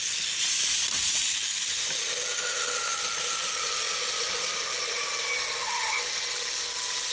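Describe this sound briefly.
Geotrax remote-control toy trains running on plastic track: a steady, high whirring hiss of small motors and wheels.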